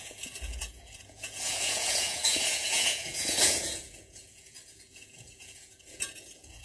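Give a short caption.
Pieces of gold-coloured silver jewellery (chains, bangles and pendants) jingling and clinking against each other as they are handled and lifted, in uneven spells with quieter pauses between.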